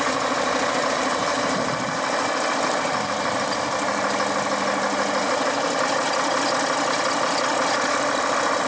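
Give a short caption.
Caterpillar D6D crawler dozer's 3306 six-cylinder diesel engine running steadily as the machine moves slowly over the ground.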